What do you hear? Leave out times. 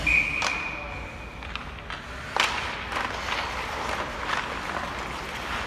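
Hockey game sounds.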